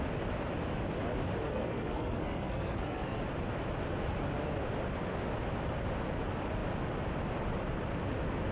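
Ocean surf breaking on a beach: a steady, even rushing without breaks.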